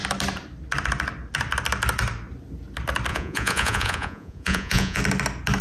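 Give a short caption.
Typing on a Keychron V1 75% mechanical keyboard with a plastic (ABS) case: fast runs of keystroke clacks with a few brief pauses, a keyboard sound test.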